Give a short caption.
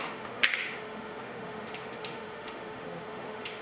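Metal hand tools clicking and clinking against a motorcycle drum-brake panel as cotter pins are worked out of the plate that holds the brake shoes.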